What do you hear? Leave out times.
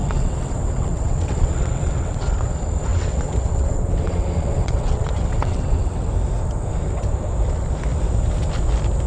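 Crows cawing in short bouts, a few times, calling out the people walking through the woods. Under them is a steady low rumble and scattered light crackles of footsteps on the forest floor.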